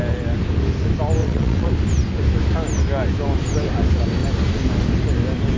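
Covered hopper cars of a freight train rolling past close by, a steady, loud low rumble of wheels on rail.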